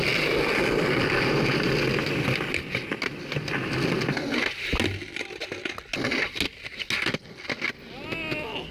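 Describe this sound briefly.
Skateboard wheels rolling over concrete, a steady rumble broken by frequent clacks and knocks.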